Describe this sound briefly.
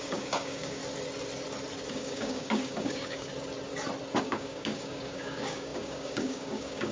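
Chopped onions and tomatoes with ginger-garlic paste sautéing and sizzling in a non-stick frying pan, stirred with a spatula that scrapes and taps against the pan.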